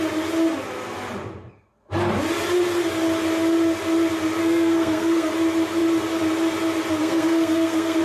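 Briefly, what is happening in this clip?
Countertop electric blender running steadily at one speed.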